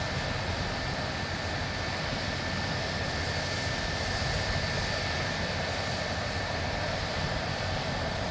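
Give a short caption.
Eurocopter EC135 air-ambulance helicopter running on the ground, with a steady turbine whine over the rotor noise.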